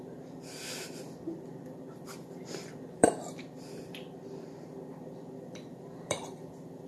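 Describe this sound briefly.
Metal forks clinking against a dish as pieces of banana bread are cut and eaten: a few sharp, separate clinks.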